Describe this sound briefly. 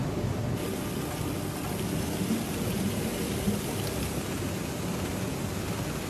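Steady din of potato-chip processing machinery with running water, from a washer and slicing line.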